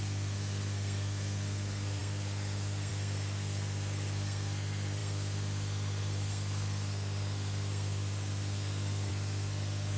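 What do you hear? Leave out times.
Steady electrical hum with hiss and no recorded sound, since the footage is silent.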